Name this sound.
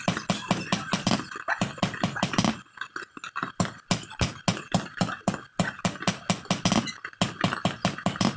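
hammer on anvil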